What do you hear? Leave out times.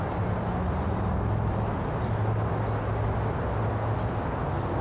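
Outdoor ambience: a steady low rumble and hiss.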